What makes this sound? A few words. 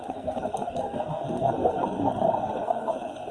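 underwater bubbles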